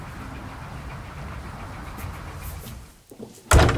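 Steady outdoor background noise, then near the end a single loud thud of a door shutting.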